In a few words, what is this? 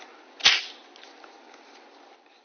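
cheek rest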